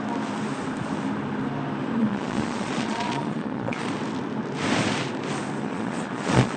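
Steady background hum and hiss, with two short whooshing swells of noise about four and a half and six and a half seconds in.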